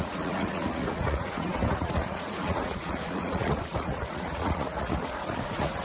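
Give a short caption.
Light helicopter hovering low overhead, its rotor and engine noise mixed with heavy wind buffeting on the microphone from the rotor downwash.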